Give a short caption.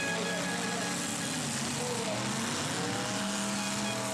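Demolition derby cars' engines running and revving over a dense, loud wash of noise, their pitch rising and falling.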